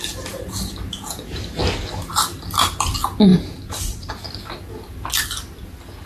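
A person chewing french fries: quiet, irregular chewing clicks and smacks, with a short hum about three and a half seconds in.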